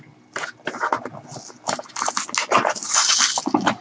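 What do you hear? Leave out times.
Hands pulling and tearing at nylon strapping tape on a small cardboard box: irregular crackles, rips and scuffs of tape and cardboard.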